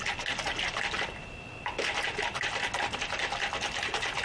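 Columbia straw-top kids' plastic water bottle, half full, shaken hard upside down: quick rattling slosh of water and clatter of the closed lid, in a bout of about a second, then after a short pause a longer bout of about two and a half seconds.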